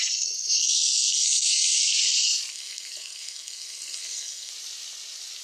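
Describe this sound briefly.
Vegetables frying in hot oil in an aluminium pot.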